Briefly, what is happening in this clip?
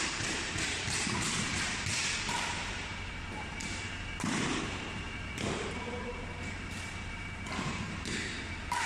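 Badminton rally.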